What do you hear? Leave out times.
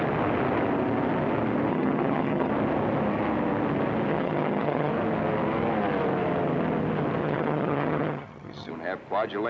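Piston aircraft engines droning steadily on an old film soundtrack, their pitch sliding up and down.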